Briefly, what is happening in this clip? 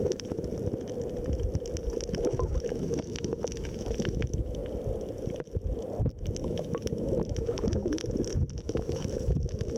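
Underwater noise picked up by a camera held just below the surface while snorkeling: low, muffled rumbling and sloshing of water.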